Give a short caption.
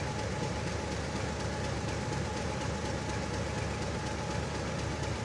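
English Electric-built Queensland Rail 1620 class diesel locomotive idling steadily, a low engine rumble with a steady whine held over it.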